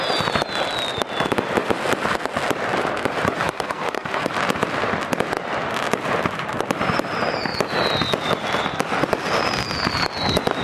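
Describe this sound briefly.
Consumer fireworks going off in rapid succession: a dense, unbroken stream of pops, bangs and crackles, with short high falling whistles at three points.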